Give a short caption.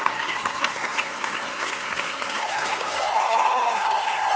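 Large theatre audience applauding steadily with dense clapping. Over it come two long, high, held cheers from the crowd.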